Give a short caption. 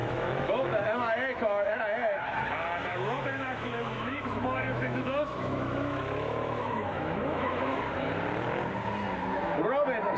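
Drift cars in a tandem run, led by a Toyota Supra: engines revving up and down hard with tyres squealing and skidding as they slide sideways through the corners.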